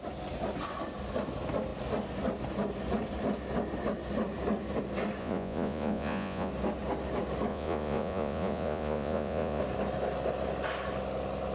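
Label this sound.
steam locomotive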